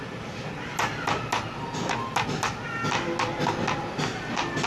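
A knife strikes repeatedly on a metal ring cutter from about half a second in, about three sharp taps a second. It is driving the cutter through a firm raw potato slice on a plastic cutting board, since hand pressure alone won't push it through.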